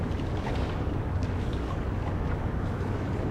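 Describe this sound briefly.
A large container ship passing: a steady low engine hum under an even wash of wind and water noise.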